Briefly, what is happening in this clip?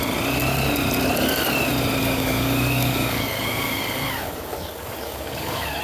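A vehicle engine running steadily while moving along.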